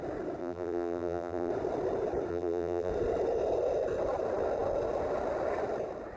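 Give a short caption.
A4 Pacific steam locomotive running at speed with a train: a steady rushing noise with no separate exhaust beats.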